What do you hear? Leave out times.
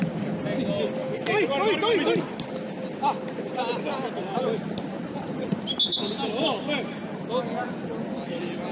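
Players shouting and calling to each other during a football match, with several sharp thuds of the ball being kicked.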